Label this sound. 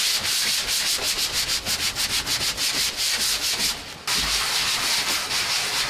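wiping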